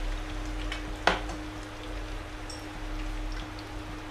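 Bánh xèo batter sizzling in hot oil in a steel wok, a steady crackling hiss, with one sharp knock about a second in.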